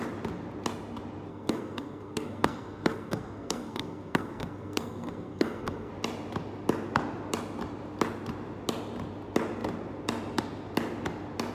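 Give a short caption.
Baseballs thrown overhand against a wall and caught in a leather glove.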